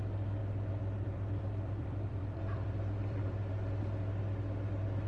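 A steady low machine hum, even in level.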